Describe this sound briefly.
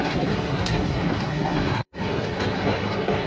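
A vehicle being driven along, heard from inside: a steady low engine and road rumble with some rattling.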